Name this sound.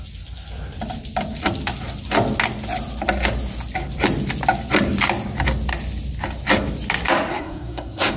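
scraper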